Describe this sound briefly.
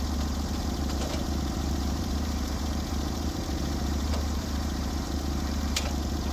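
Norwood HD36v2 portable bandsaw mill's gas engine idling steadily.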